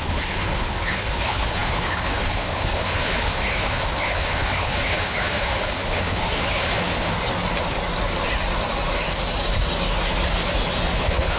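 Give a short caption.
A Gauge 0 model train, an LMS Jubilee locomotive with its coaches, running along garden track with a steady rolling rumble.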